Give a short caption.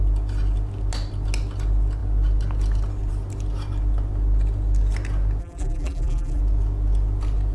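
Hard plastic parts of a Figure-rise Standard Amplified Omegamon X-Antibody model kit clicking and tapping at irregular moments as they are handled and pushed back into place, over a steady low hum.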